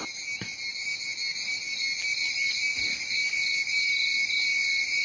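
Steady chorus of insects in wet forest and grassland: two shrill tones, one high and one very high, with a fine even pulsing.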